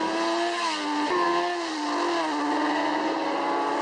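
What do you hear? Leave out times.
Racing motorcycles at full throttle on a road course, engine pitch climbing hard and dropping sharply at each upshift, several times over.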